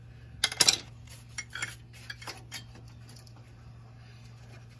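Metal clanks and clicks of a screwdriver prying a brake caliper loose from its rotor, with a cluster of loud clanks about a second in and a few lighter clicks after. A steady low hum runs underneath.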